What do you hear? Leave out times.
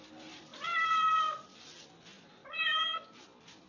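Wet domestic cat meowing repeatedly while being shampooed.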